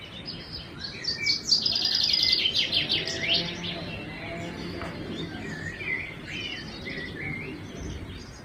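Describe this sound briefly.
Songbirds singing.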